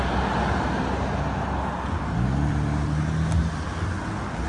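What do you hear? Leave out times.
Road traffic on a busy multi-lane street: cars passing by, the noise swelling and fading with each one.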